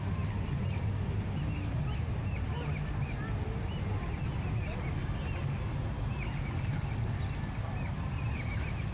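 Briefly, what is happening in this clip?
Many short, high chirping calls, like a flock of birds, going on continuously over a low steady hum.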